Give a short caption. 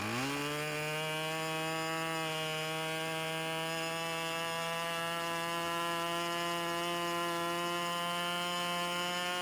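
O.S. Max .40 two-stroke nitro (glow) model airplane engine turning a 10x5 propeller, started with an electric starter: brief rough bursts as it is spun over.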